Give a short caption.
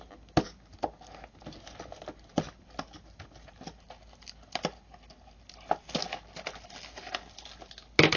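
A cardboard trading-card box being opened and handled.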